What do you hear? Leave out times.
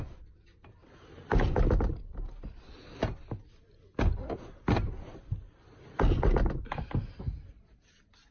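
Rustling and a run of knocks and thumps from hands handling a train couchette bunk.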